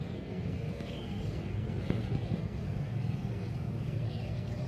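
A steady low rumble with faint, scattered bird chirps above it.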